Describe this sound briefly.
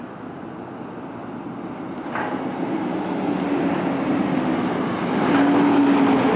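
Diesel side-loader garbage trucks driving past. The engine pitch rises and falls as they pull through and shift, with a few brief sharp noises along the way.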